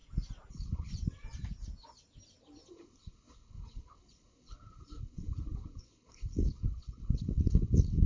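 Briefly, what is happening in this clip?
Zebra dove (perkutut) cooing.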